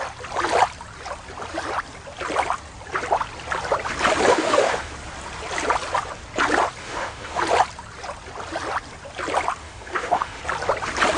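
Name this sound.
water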